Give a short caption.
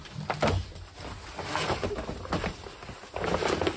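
Stiff oilcloth tablecloth crinkling and rustling as it is shaken out, unfolded and smoothed over a wooden table, in irregular bursts.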